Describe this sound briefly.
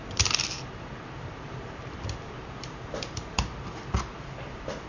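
Plastic Lego pieces being handled.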